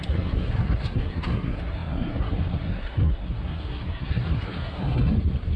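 Wind buffeting the microphone: a gusty low rumble, with a few light clicks and knocks from the boat.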